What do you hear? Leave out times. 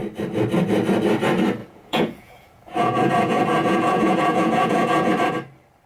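Japanese pull saw cutting through a softwood board in two runs of quick, rasping strokes, with a brief pause and a click between them.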